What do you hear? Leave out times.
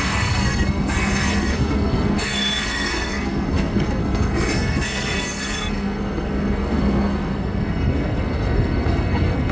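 CBH grain train of hopper wagons rolling round a curve, its wheels squealing in high, steady tones that come and go, over the rumble and clatter of the wagons.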